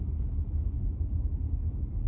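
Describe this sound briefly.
Steady low road rumble of a car being driven, engine and tyre noise heard from inside the cabin.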